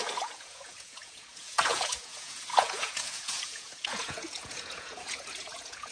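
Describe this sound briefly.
Shallow stream water trickling and splashing, with irregular splashes.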